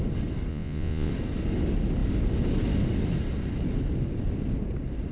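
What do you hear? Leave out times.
Loud wind noise as the air rushes over an action camera's microphone while a tandem paraglider launches and flies.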